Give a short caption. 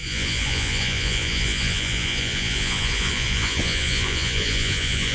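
Steady high-pitched chirring of night insects.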